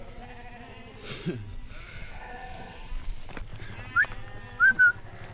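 Flock of ewes and lambs bleating, several calls following and overlapping one another, with two short high-pitched calls about three and a half and four and a half seconds in.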